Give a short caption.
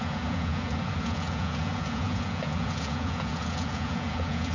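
Pieces of leftover grilled chicken, bell pepper and onion are scraped off a foil tray with a wooden spatula into a hot, dry stainless-steel skillet.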